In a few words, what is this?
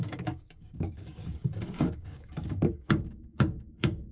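hammer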